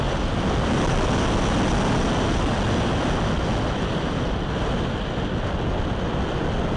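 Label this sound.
wind noise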